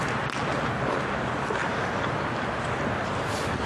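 Steady outdoor background noise with distant road traffic, and one sharp leather smack about half a second in, which is a baseball landing in a pitcher's glove on the return throw.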